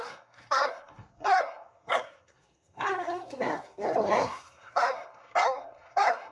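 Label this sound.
dog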